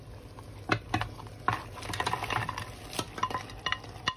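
Crab pieces and meat being stirred into hot oil in a cooking pot: sizzling, loudest about halfway through, with sharp knocks and scrapes of a utensil against the pot.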